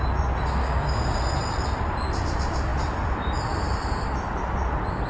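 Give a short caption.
Insects chirping in repeated short, rapidly pulsed high trills, over a steady rushing hiss.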